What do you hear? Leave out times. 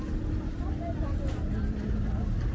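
A boat engine running steadily with a low, even hum, under faint background voices and a couple of light knocks.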